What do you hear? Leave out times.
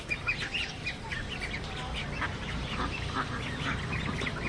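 A flock of two-month-old magpie and Indian Runner ducklings peeping, with many short high calls overlapping throughout.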